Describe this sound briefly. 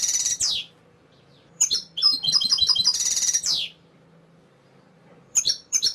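Domestic canary singing.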